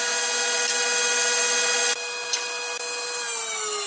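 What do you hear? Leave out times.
Bandsaw cutting through wood, the blade rasping steadily through the board.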